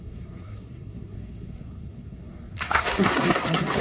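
A low background rumble with one light tap at the start. About three seconds in, loud irregular splashing and sloshing begins as a hand scrubs a muddy plastic toy under the water.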